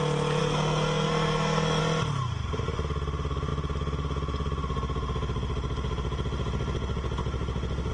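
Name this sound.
motorcycle engine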